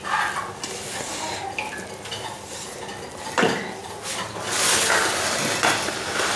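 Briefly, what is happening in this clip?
Hand kneading soft sablé dough in a stainless steel bowl: quiet rubbing and mixing.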